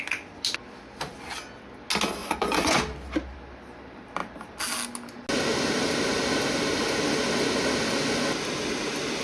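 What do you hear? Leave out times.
Compact electric air fryer being handled, with a series of knocks, clicks and a short scrape as its basket is pulled out and pushed back.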